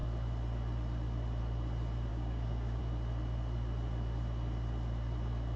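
Window air conditioner running with a steady low hum and a faint, steady high whine above it.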